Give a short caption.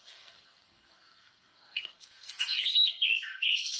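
Caged finches singing.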